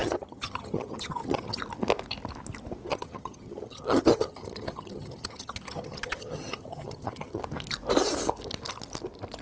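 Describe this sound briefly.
Close-miked eating of black tiger shrimp: steady chewing and crunching.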